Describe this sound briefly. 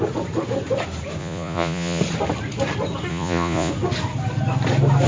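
Backyard chickens clucking, with scattered clicks and a steady low hum underneath.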